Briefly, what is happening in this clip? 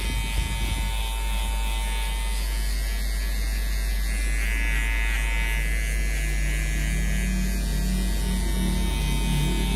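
Cordless electric hair clipper running steadily while cutting short hair at the nape for a fade.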